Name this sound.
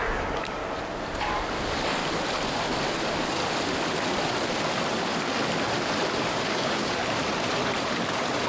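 stream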